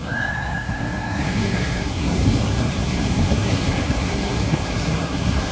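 Ocean surf breaking and washing up a sandy beach, with wind buffeting the microphone. Near the start a single high, steady note is held for about two seconds over it.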